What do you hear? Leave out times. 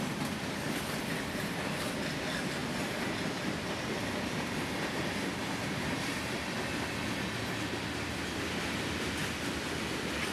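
Freight cars of a passing mixed freight train, tank cars and covered hoppers, rolling by at steady speed: a continuous rumble and clatter of steel wheels on the rails.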